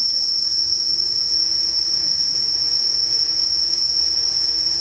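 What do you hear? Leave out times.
Insects droning in one steady, high-pitched tone without a break.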